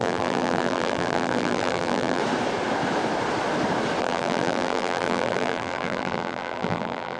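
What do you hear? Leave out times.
Electric-hauled passenger train passing.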